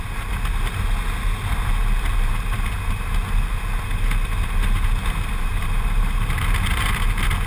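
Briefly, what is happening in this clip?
Motorcycle on the move heard from a helmet-mounted camera: a steady rush of wind over the microphone with engine and road rumble underneath.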